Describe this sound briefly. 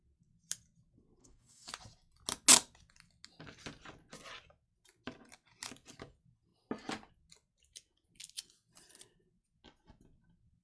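Paper being handled and fitted on a craft table: irregular rustles, taps and sharp clicks.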